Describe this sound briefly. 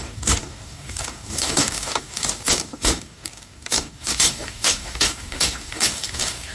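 Machete chopping split-bamboo strips: a couple of single sharp chops early on.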